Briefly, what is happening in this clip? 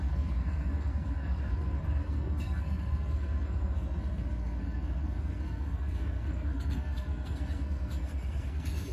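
Freight train's diesel-electric locomotives passing close by, a deep, steady engine rumble with wheel noise on the rails, easing slightly as the units pull away and the tank cars follow.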